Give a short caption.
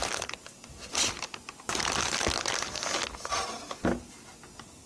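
Plastic packaging wrap crinkling and rustling while a metal network switch is lifted and turned over in its cardboard box.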